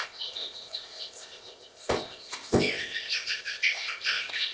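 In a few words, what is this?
chicks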